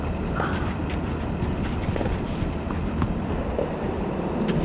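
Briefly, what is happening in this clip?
Sharp, scattered tennis-ball knocks, from balls bouncing on the court and struck by racket strings, over a steady outdoor background noise.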